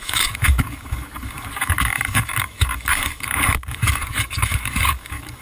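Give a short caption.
Handling noise from a helmet-mounted action camera in its housing.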